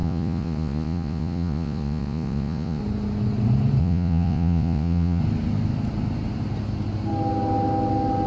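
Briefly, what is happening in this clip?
Locomotive air horn sounding the grade-crossing signal at a distance: two long blasts, a short one.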